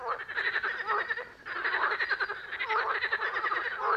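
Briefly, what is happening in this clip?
A dense chorus of frogs calling at the riverside, many calls overlapping without a break.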